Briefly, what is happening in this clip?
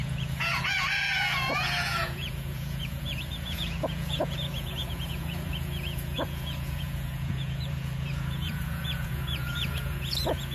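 Hmong hen clucking in short sharp notes while her gray chicks peep over and over in high chirps.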